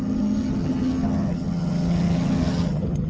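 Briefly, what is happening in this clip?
A vehicle engine accelerating hard.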